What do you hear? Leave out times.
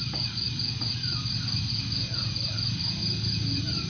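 Chorus of crickets and other insects: a steady, high, rapidly pulsing trill that goes on throughout, over a low rumble.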